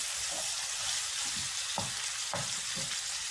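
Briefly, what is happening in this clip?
Sliced duck breast sizzling in hot oil in a black frying pan, stirred with a slotted wooden spatula that knocks and scrapes against the pan now and then.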